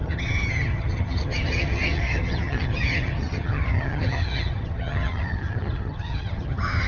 Michaelkirchplatz / Engelbecken, Berlin, Deutschland - Cafe Engelbecken
It is Saturday. We hear people and animals, mostly birds, embedded in the city, a busy urban environment in Corona times.
28 November 2020